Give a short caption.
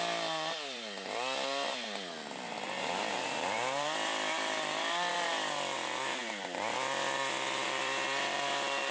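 Husqvarna 550 XP two-stroke chainsaw running hard while its chain is swept flat across the face of a wooden plank to plane it smooth.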